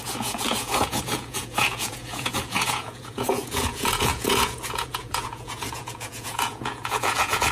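An AR-15 magazine being wiped down with alcohol before wrapping: quick, irregular rubbing and scrubbing strokes against the magazine body.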